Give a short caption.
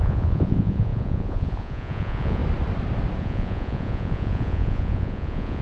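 Airflow rushing and buffeting over the camera microphone during paraglider flight, a steady rush with low rumbling gusts.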